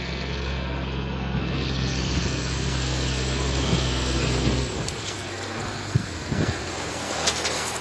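Diesel engine of a tandem-axle (torton) stake-bed truck driving past close by: a steady low drone that grows louder, then drops away abruptly about four and a half seconds in, leaving tyre and dust noise from the dirt track with a couple of brief knocks.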